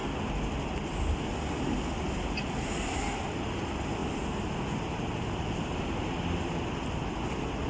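Steady outdoor background noise: a low rumble with an even hiss over it, and a brief brighter hiss about two and a half seconds in.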